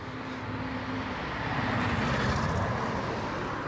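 A car passing by on the street, its tyre and engine noise swelling to a peak about halfway through and then fading.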